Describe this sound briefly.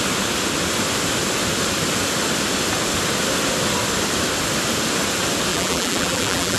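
Steady rush of falling water, an even, unbroken noise with no pitch or rhythm.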